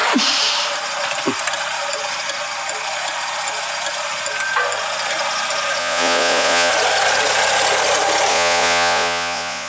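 A steady low hiss with faint regular ticking about twice a second. About six seconds in, a Maruti Suzuki Swift's engine comes in suddenly louder, running steadily, then eases off near the end.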